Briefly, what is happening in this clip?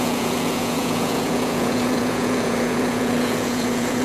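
Fire engine's pump running steadily while it supplies water to the charged attack hose: a loud, even engine drone with a constant hum and a hiss that does not change.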